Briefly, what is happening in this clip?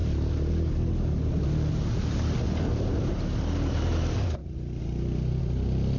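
Single-cylinder four-stroke engine of a 1995 Honda Foreman 400 ATV running hard under load.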